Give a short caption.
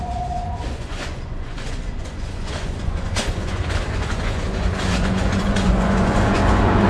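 Steady low rumble of vehicles or traffic.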